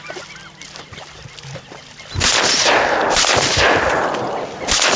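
Four shotgun blasts, the first about two and a half seconds in after a quiet stretch, the last two close together, each trailing off in a long rolling echo.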